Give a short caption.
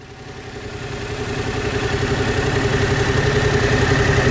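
Yamaha Tracer 700's parallel-twin engine idling steadily in neutral.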